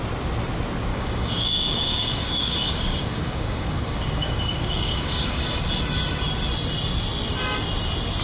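Steady low rumble of road traffic from the surrounding city, with thin high-pitched tones that come in about one and a half seconds in, break off, and return about halfway through.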